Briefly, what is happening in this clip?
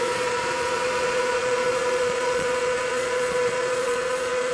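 Racing sidecar outfit's engine running at high revs flat out.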